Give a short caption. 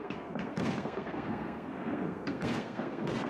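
Aerial fireworks bursting: a dozen or so sharp bangs at irregular intervals, over a steady rumble.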